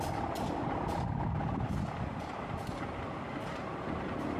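A diesel passenger train standing at a platform, its engine running steadily at idle, with a faint hum and scattered short clicks and knocks over it.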